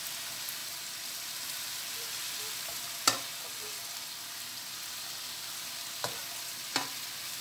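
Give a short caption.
Leafy greens stir-frying in a wok: a steady sizzle.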